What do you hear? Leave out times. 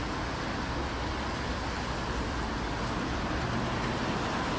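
City road traffic on a wet street: a steady hiss of tyres on the rain-soaked road with rain falling.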